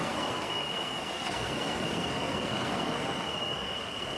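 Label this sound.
ocean waves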